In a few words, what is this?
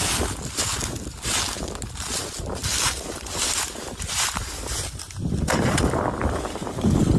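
footsteps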